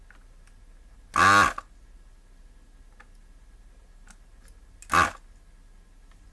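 Vacuum desoldering gun's pump firing twice, sucking molten solder from switch pins on a circuit board: a loud buzzing suck of under half a second about one and a half seconds in, and a shorter one a little after five seconds. Faint light ticks in between.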